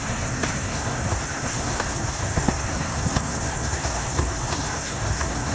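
Steady hiss of water running from a garden hose into a plastic kiddie pool.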